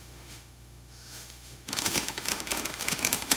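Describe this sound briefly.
Cookie packaging being handled.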